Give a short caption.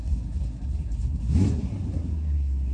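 1979 Chevrolet Corvette's L82 350 V8 with Hooker headers, running with a deep exhaust rumble and revved several times.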